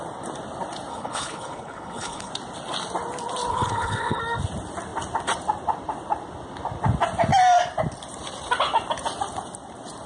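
Chickens clucking and calling in their pens: a held call about three and a half seconds in, a run of short clucks, and a loud, brief squawk about seven and a half seconds in.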